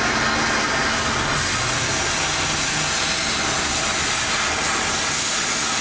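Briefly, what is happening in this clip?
Oxy-fuel cutting torch hissing steadily as it cuts through a steel plate.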